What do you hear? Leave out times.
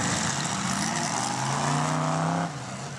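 Demolition derby cars' engines running loudly and revving, their pitch rising and falling again and again over a steady din.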